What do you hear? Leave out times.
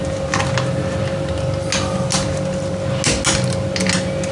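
Small click-type torque wrench ratcheting and clicking off as the crankcase bolts of a Mercury 3.3 hp two-stroke outboard are tightened to 55 inch-pounds in a circular pattern. Each click that releases marks a bolt reaching set torque. The result is a scatter of sharp metallic clicks, some in quick pairs, over a faint steady hum.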